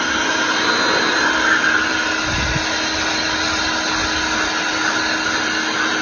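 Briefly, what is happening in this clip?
Electric blower running steadily with a rush of air and a constant hum, used to blow or draw dust out of a tractor cab air filter element.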